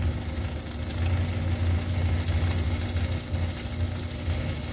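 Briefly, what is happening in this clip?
Small belt-driven lathe running with a steady motor hum while a tool cuts a PVC pipe flange.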